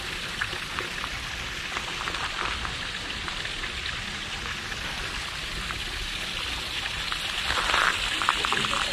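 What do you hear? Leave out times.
Outdoor ambience.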